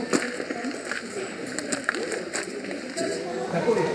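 Indistinct voices of people talking in the background, with a few sharp clicks.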